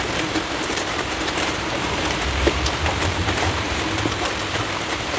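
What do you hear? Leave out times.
Steady rain falling on a window pane, a continuous patter with scattered single drops ticking on the glass.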